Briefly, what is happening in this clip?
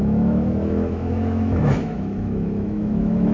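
Straight-piped 5.7-litre HEMI V8 of a 2021 Dodge Durango R/T, heard from inside the cabin while driving.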